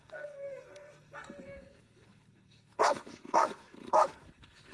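A Belgian Malinois whining twice with a falling pitch, then barking three times in quick succession about three seconds in, while waiting to be sent on a retrieve.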